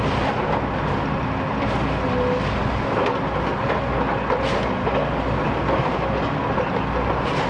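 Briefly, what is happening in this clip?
Demolition excavator breaking up a wood-framed house: wood cracking and splintering and debris crunching, with many sharp cracks over the machine's continuous engine noise and a wavering hum.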